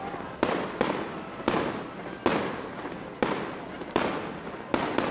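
Aerial firework shells bursting overhead in quick succession: about nine sharp bangs, some less than half a second apart, each trailing off in an echo.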